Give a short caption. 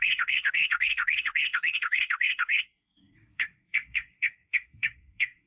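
Yellow-vented bulbul singing.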